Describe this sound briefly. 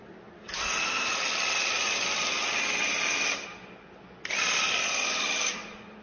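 Graco handheld airless paint sprayer running while spraying paint onto a door.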